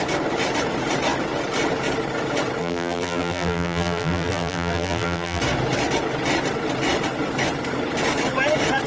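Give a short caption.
Semi-trailer landing gear being hand-cranked down: the crank handle and gearbox turning over and over with a steady run of clicks and grinding.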